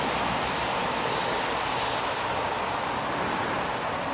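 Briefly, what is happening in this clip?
Steady rush of a shallow, rocky stream running over riffles.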